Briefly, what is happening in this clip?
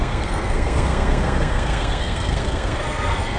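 Honda Fan 160's single-cylinder four-stroke engine running while the motorcycle rides at road speed, with wind rushing over the microphone.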